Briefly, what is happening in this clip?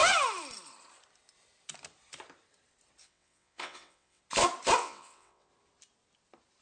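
Impact wrench running the half-inch cover bolts out of a Ford 8.8 differential housing in repeated short bursts, several of them dying away with a falling whine as the tool spins down.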